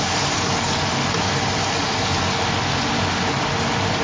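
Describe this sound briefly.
Steady kitchen hiss with a low hum while food cooks on the stove, and a few light clicks as a slotted spatula stirs tapioca starch slurry in a small glass bowl.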